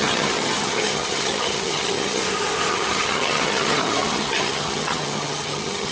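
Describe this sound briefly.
Fried rice sizzling in a street-stall wok.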